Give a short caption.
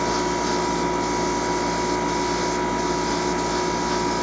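Airbrush spraying paint onto a small diecast car body: a steady hiss of air over a low steady hum.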